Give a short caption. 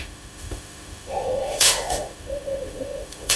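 Scattered sharp little clicks and taps, about five.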